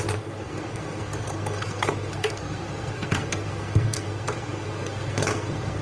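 Scattered metal clicks and knocks as a 50 W LED flood light's finned aluminium housing and steel mounting bracket are handled and taken apart, with small screw clamps set down on the bench, over a low steady hum.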